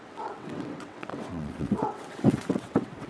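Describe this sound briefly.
A baby's short wordless vocal sounds.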